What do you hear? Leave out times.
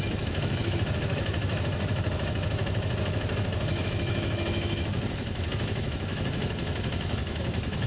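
Auto-rickshaw engine running under way, heard from inside the open cab: a steady low drone at an even level throughout.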